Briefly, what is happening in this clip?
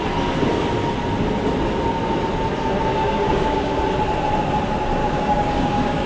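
RATP MF88 metro train pulling into a station, getting louder as it arrives, with a high whine that slowly falls in pitch as it slows, over the rumble of the wheels on the rails.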